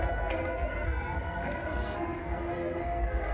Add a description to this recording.
ON FAIT LE MAXIMUM DE BRUIT POUR SOUTENIR UN CANDIDAT